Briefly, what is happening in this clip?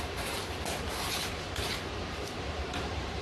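Aluminium lotion-bar tins being closed: screw-on lids scraping as they are threaded on, and light metal clicks as the tins are set down and stacked.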